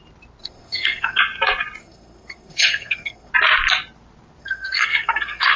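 Magazine pages being turned by hand: several short papery rustles a second or so apart.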